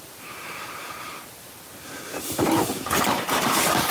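Clear plastic toy packaging crinkling and clicking as it is handled, starting about two seconds in, with several sharp knocks near the end.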